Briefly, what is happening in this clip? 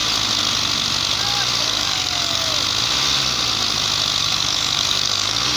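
Belarus tractors' diesel engines running hard under load, trying to drag a loaded sugarcane trolley out of deep mud. The engine note rises and falls several times as the throttle is worked.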